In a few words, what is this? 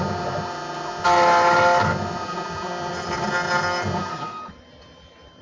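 key cutting machine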